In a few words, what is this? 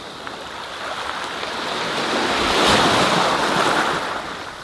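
sea waves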